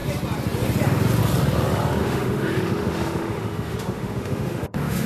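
A motor vehicle engine passing close by on the street, growing louder about half a second in and staying loud through the middle.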